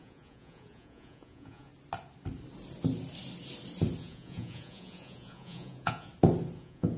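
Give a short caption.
Wooden rolling pin rolling out a stuffed kochuri on a round rolling board: a string of sharp clicks and knocks as the pin lands and rocks on the board.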